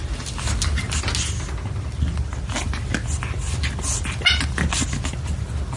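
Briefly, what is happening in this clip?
Pug puppy pawing and scrabbling at a mirror, its claws making light scratches and taps on the glass and carpet.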